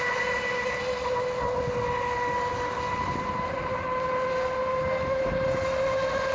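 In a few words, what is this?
RC boat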